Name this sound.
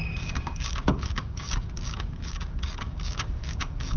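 ratchet wrench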